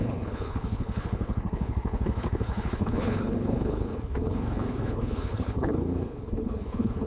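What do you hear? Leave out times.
Yamaha Grizzly 700 ATV's single-cylinder engine pulling hard as the quad works its way up a snowy slope after getting stuck, with knocks and scrapes of snow and branches against the machine.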